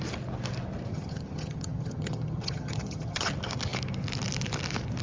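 Close handling noise of a small adhesive sticker (a Rycote Micro Windjammer mounting sticker) being peeled from its backing sheet and pressed onto a camera body. It is crinkling and rubbing, with a sharp tap about three seconds in, the loudest sound, and a run of crackling just after.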